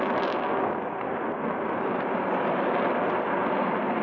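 Sukhoi Su-35's twin turbofan jet engines heard passing in flight: loud, steady jet noise with a rough, crackling texture.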